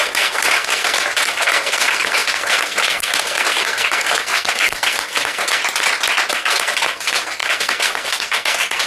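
Audience applauding steadily: many hands clapping at once, a dense patter of claps.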